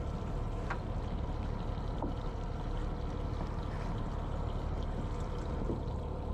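Steady low rumble of a fishing boat's engine running, with a few faint clicks.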